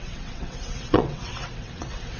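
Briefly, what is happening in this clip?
Hand mixing and kneading soft maida dough in a stainless steel bowl: quiet squishing with a few light knocks against the bowl, over a low steady hum.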